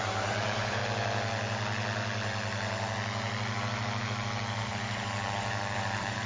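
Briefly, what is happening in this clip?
Twin-rotor drone's two motors and propellers buzzing steadily in flight.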